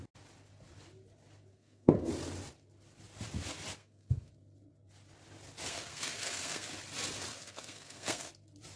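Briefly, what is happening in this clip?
Groceries being set down on a kitchen counter: several dull knocks as plastic drink bottles and a jar are put down.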